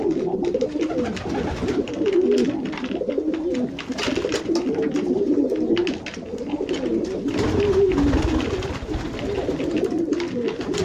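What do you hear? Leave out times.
A loft full of Serbian highflyer pigeons cooing continuously, many birds overlapping, with scattered sharp taps and clicks of beaks pecking grain from a wooden trough.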